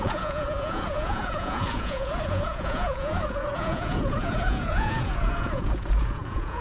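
Sur Ron electric dirt bike's motor and drivetrain whining while riding, the pitch wavering up and down with throttle and speed. A heavy low rumble and rattle from the ride run underneath.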